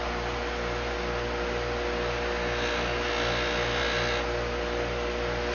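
Electric bench buffer with cotton buffing wheels running steadily with a motor hum and a low pulsing beat. A knife is pressed into the spinning wheel to polish it, adding a hissing rub about two and a half seconds in and again near the end.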